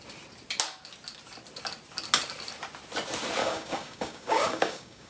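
Handling noise: a few light clicks and knocks mixed with the rustle of clothing and a chest harness, as a compass on a lanyard is lowered and a hand reaches onto a table.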